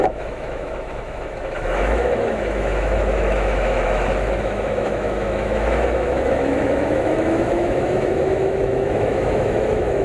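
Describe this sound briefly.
Ashok Leyland 2516 truck's diesel engine, heard from inside the cab, pulling away and accelerating through the gears.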